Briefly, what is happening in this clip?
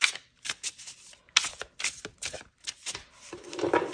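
A Hay House oracle deck being overhand-shuffled by hand.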